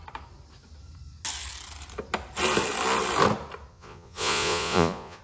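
Milwaukee cordless electric ratchet running in three short bursts, each under a second, driving in a bolt.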